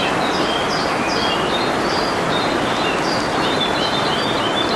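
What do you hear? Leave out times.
Small songbirds chirping faintly: repeated short high chirps and trills over a steady background hiss, with a couple of sharp clicks.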